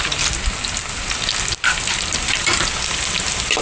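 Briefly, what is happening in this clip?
Sliced onions and curry leaves sizzling in hot oil in a metal kadai, softening as they fry, with scattered sharp pops and crackles.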